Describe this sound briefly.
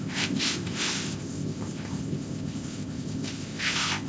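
A pad rubbing sumi ink along the edge of a white oak board: a few swishing wiping strokes.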